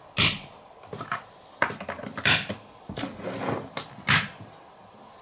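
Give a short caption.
Plastic K'nex rods and connectors clicking as they are snapped together and set down on a wooden tabletop.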